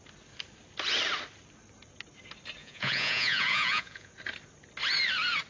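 Makita twin-battery cordless earth auger drilling into packed dirt in three short bursts, its motor whine rising and dropping in pitch in each one. It is running on nearly flat batteries.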